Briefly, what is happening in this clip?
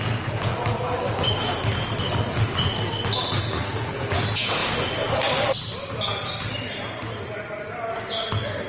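Several basketballs dribbled and bouncing on a hardwood gym floor in a large, echoing gymnasium, with indistinct voices behind.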